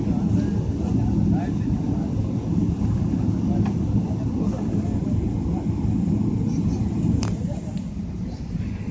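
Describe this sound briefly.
Steady low cabin drone of a Boeing 777-300ER taxiing on the ground, its engines at low thrust, unchanged throughout, with faint voices in the cabin.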